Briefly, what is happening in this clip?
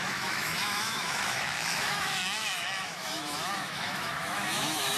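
Several motocross dirt bike engines racing, their pitch rising and falling as riders rev and shift, with more than one engine heard at once.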